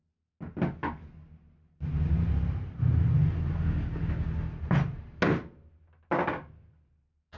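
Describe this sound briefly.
Yellow-headed mallet striking a metal setting tool to fix the riveted leather tab that holds a D-ring on an apron: about nine sharp taps in small clusters. Between the taps there are bouts of rustling noise.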